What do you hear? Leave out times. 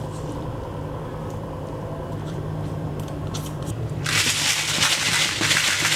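Crushed ginger, garlic and shallots being scraped out of a stone mortar into a glass bowl: faint scattered clicks and scrapes.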